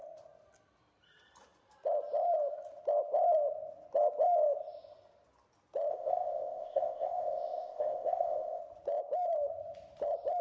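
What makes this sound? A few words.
dove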